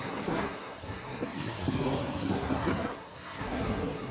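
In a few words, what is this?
surf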